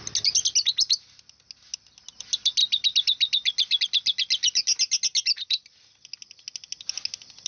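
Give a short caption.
Female Fischer's lovebird chattering.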